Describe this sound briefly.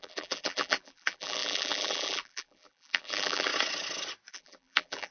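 Sanding a hardwood cutting board to level a glued-in wooden bowtie inlay flush with the surface.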